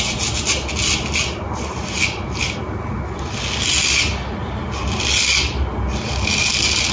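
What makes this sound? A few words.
straight razor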